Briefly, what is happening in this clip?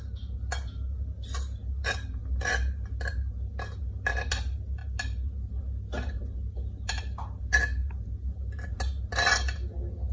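A metal fork tapping, clinking and scraping against ceramic dishes in a string of short, irregular strikes, some with a brief ring, over a steady low hum.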